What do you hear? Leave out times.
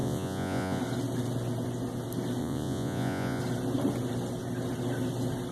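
A steady low mechanical hum.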